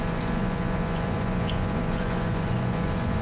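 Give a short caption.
A steady electrical hum with a constant pitch, under a faint hiss, with scattered faint clicks a few times over the stretch.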